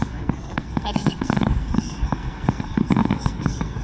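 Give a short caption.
A fireworks display in a dense barrage.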